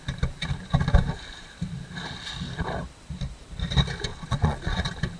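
Hand ice auger's steel cutting blades biting into lake ice: uneven crunching and scraping with many short sharp clicks as the auger is turned, the loudest crack about a second in.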